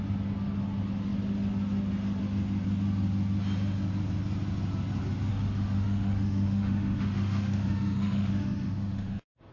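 A motor vehicle engine running with a steady low drone, cut off abruptly near the end.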